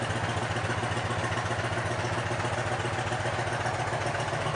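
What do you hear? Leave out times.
1998 Harley-Davidson Electra Glide Classic's 1340 cc Evolution V-twin starting and settling into a steady idle.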